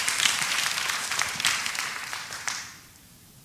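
Congregation applauding faintly, the clapping dying away about two and a half seconds in.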